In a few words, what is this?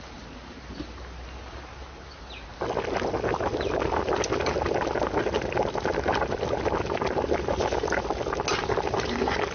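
boiling pot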